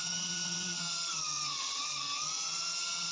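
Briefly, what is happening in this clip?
Dynabrade 3-inch right-angle air disc sander running: a high whine over the hiss of its air exhaust.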